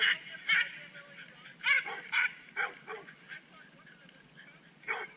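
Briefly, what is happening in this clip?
A dog barking and yipping in short, sharp calls.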